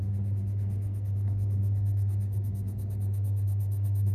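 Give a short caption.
Faber-Castell Polychromos coloured pencil scratching faintly over hot-press watercolour paper, laid in strokes with even pressure, with a steady low hum underneath.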